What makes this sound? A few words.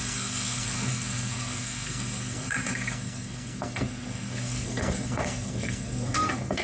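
cooking pan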